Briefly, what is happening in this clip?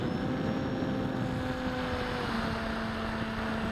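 Electric motor and pusher propeller of a Bixler v1.1 foam RC plane in flight, recorded by the onboard camera: a steady hum whose pitch steps down and up a few times with throttle changes, over wind rush.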